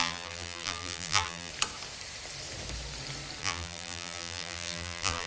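Almond briouats deep-frying in a pan of oil, the oil sizzling steadily. A metal spoon clicks against the pan about six times as the pastries are stirred and turned.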